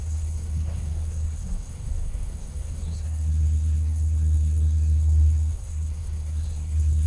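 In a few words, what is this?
insects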